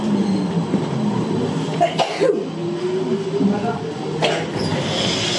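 Driverless Cityval metro train braking into a station: its electric drive whine falls in pitch as it slows to a stop, followed by a few clicks and knocks and a higher tone near the end.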